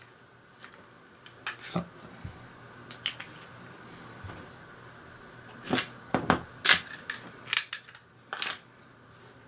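Scattered light clicks and taps of plastic being handled: a paint dropper bottle, a clear plastic blister tray and small plastic model parts. A few come early, and a denser, louder run of clicks falls in the second half.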